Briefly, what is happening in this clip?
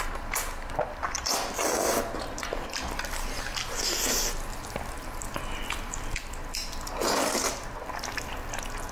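Close-miked slurping of saucy noodles.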